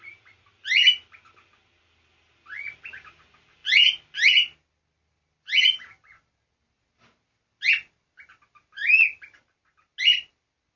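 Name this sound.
cockatoo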